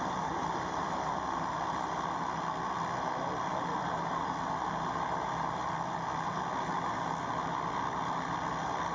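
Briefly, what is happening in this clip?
The twin Garrett T76 turboprop engines of a Rockwell OV-10 Bronco running on the ground, propellers turning: a loud, steady drone with held tones that hardly changes.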